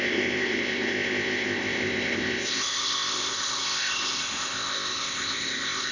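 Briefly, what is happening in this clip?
Table saw running and its circular blade ripping a sapele mahogany board, a steady motor hum under the noise of the cut. The sound of the cut changes abruptly several times.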